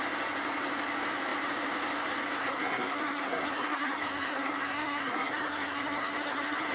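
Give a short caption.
A motorboat's engine running steadily as the boat travels across open water, heard from on board.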